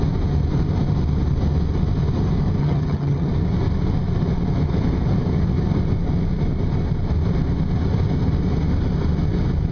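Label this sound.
airflow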